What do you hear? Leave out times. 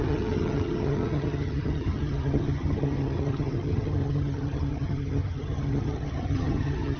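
Side-by-side UTV's engine running at a steady trail speed, heard from on board, its pitch easing up and down with the throttle over a heavy low rumble.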